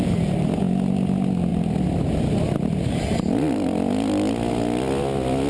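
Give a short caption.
Motocross bike engine revving up and dropping back again and again as the throttle opens and closes through the corners and straights, with occasional knocks, heard from the rider's helmet.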